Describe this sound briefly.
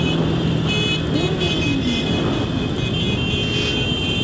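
A long column of motorcycles rides past, many engines running and revving with rising and falling pitch, and horns sounding through the din.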